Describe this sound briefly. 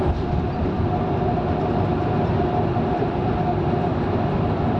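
Cabin noise of a Scania L94UB Wright Solar single-deck bus under way: its Scania nine-litre five-cylinder diesel and drivetrain run at a steady drone, with a steady whine above it.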